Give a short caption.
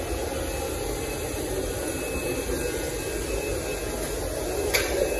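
Steady droning hum of a cattle shed, mechanical in character.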